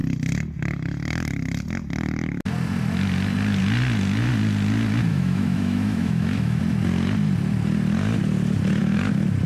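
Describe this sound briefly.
Off-road race vehicle engine running hard as it approaches and passes close, its pitch rising and falling with the throttle.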